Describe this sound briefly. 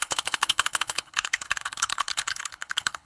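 Fast typing on a 60% Glorious Gaming mechanical keyboard, fitted with what the owner takes for Kailh Pro Purple switches, with unlubed switches and stabilizers: a dense clatter of key clicks broken by a few brief pauses.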